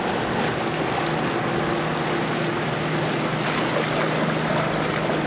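Steady wind and water noise on open water from a boat, with a faint, steady low hum.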